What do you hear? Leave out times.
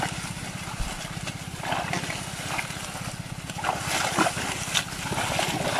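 Hands digging through shallow pond mud and a mat of water hyacinth: muddy water sloshing and plant stems rustling in short, irregular spells.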